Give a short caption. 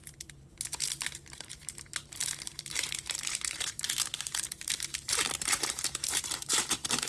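Foil wrapper of a Bowman baseball card pack being torn open and crinkled in the hands.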